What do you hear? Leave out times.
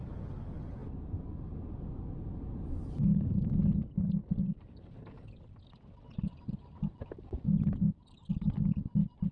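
Steady road and engine rumble inside a moving van's cabin.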